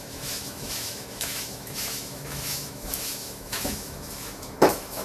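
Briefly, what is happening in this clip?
A few scattered knocks and bumps, like things being handled in a small room.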